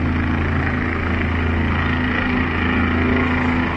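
Helicopter hovering, a steady low drone of its rotor and engine.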